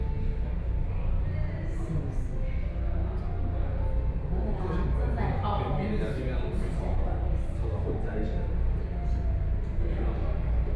KFC, Taoyuan City - KFC
Young voice conversation, Sony PCM D50 + Soundman OKM II